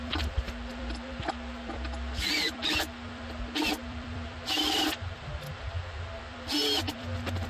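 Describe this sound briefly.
Cordless drill/driver run in several short bursts with a whine.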